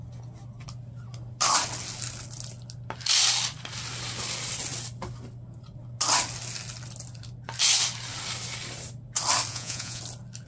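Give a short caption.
Whole dried corn kernels scooped from a plastic bucket and poured through a plastic funnel into a cotton flannel tube.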